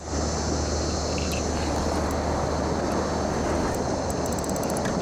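Insects chirring steadily over an even, steady rushing noise, with a brief run of fast high ticks near the end.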